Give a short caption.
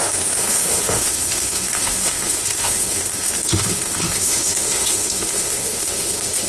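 Freshly air-fried chicken thighs and their drippings sizzling and crackling in the hot basket of an Instant Pot air fryer, slowly dying down, with a few knocks of metal tongs as the pieces are lifted out.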